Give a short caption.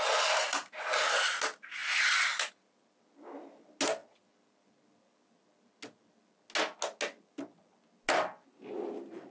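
Small magnetic balls clicking and clattering as they snap together, in sharp single clicks and short rattling runs with silent gaps between.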